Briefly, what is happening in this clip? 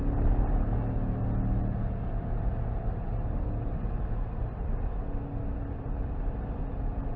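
Chevrolet Corvette C7 Grand Sport's 6.2-litre V8 driven hard on a racetrack, its note rising and falling with the throttle and gears.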